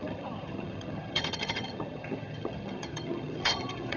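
Metal cups clinking against each other as they are tossed and caught: a quick run of ringing clinks about one and a half seconds in, then one sharp, louder clink near the end.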